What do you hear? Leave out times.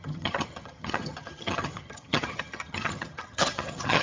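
Repeated metallic clinks and knocks as a coilover strut body is worked down into the aluminium front steering knuckle.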